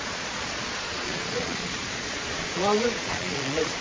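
A steady, even hiss with a faint voice speaking briefly about three seconds in.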